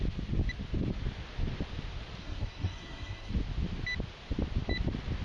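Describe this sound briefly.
A handheld Garrett pinpointer giving short, high beeps in fits and starts.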